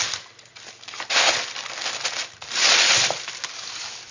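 Paper and packaging crinkling and rustling as sticker sheets are handled and laid into a cardboard box, with two louder crinkles about a second and a half and three seconds in.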